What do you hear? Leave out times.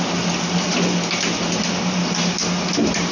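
Hail and rain falling: an even hiss broken by scattered sharp ticks of individual hailstones striking, a handful of them at irregular moments. A steady low hum lies underneath.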